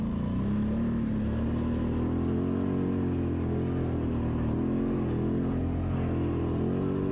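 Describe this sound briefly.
Engine of an off-road vehicle heard from on board while riding, over a constant rush of noise.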